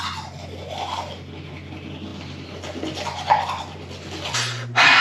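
Teeth being brushed with a toothbrush: uneven scrubbing strokes over a steady low hum. Near the end a much louder, steady rushing noise starts.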